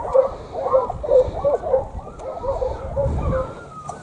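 A pack of foxhounds baying, many voices crying at once in short, overlapping yelps.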